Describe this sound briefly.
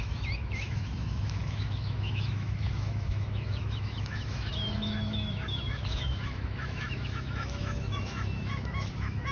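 Birds calling, many short calls repeated again and again, over a steady low rumble.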